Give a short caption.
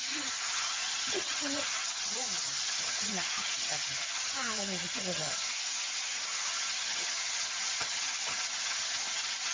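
Small fish and leaves sizzling as they fry in hot oil in an iron wok over a wood fire.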